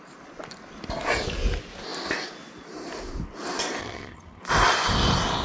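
A climber's breathing close to the microphone, in several short noisy breaths and rustles, the strongest about four and a half seconds in, as he moves his hands over granite rock on a slab.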